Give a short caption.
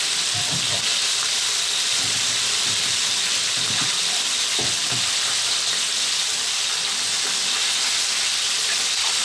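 Herb-marinated chicken wings deep-frying in hot oil in a wok: a steady, even sizzle.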